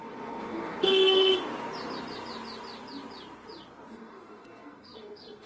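A vehicle passing by, sounding its horn once for about half a second about a second in; this horn is the loudest sound. After it a bird calls a quick run of short falling notes, about four a second, and starts a second run near the end.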